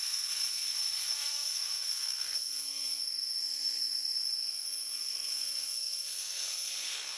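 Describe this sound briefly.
Align T-Rex 600 ESP electric RC helicopter in flight. Its motor, gears and spinning rotor give a steady high-pitched whine over a constant rushing noise.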